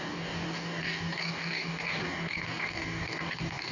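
Aerosol spray can being shaken, its mixing ball rattling in quick uneven clicks, then spraying near the end.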